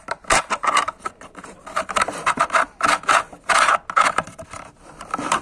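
Hard plastic toy playset pieces being handled, giving a rapid, irregular run of clicks and scrapes.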